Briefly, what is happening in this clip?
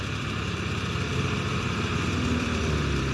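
Diesel engines of a backhoe loader and a tipper truck running.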